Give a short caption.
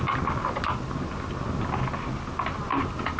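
Plastic bag hanging from a pole crinkling in the wind: irregular crackles.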